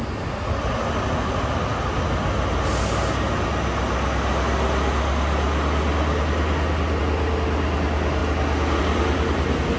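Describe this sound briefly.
Class 43 HST diesel power car engines running.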